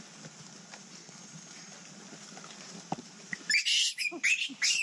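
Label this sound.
monkey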